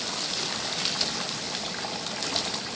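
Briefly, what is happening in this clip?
Water from a garden hose spraying onto a bison's thick coat.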